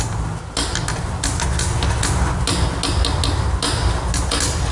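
Light, irregular metallic clicks and taps, several a second, as a part is worked and wiggled loose by hand inside a Mini Cooper CVT transmission case, over a steady low hum.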